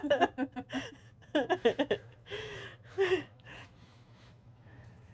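A person laughing helplessly in bursts, with gasping breaths between them, dying down about three and a half seconds in.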